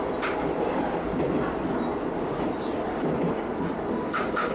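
Diesel railcar running along jointed track: a steady running rumble with sharp wheel clicks over the rail joints, including a quick double click near the end.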